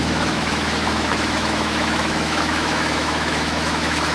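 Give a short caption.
The engine of a Microplus 600 cabin cruiser running steadily as the boat cruises along a canal, a constant low hum with a wash of water and air noise over it.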